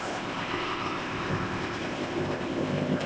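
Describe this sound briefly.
Fox Max II forage harvester chopping maize under load, together with the Ford tractor pulling the forage wagon alongside: a loud, steady machine drone with a persistent hum. The mix shifts abruptly several times.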